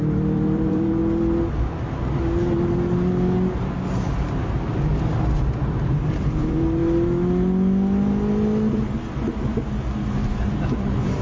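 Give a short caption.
The MK2 VW Golf GTI's 8-valve four-cylinder engine heard from inside the cabin while driving: the engine note climbs in pitch several times, breaking off briefly between climbs as if for gear changes, and holds steady in between.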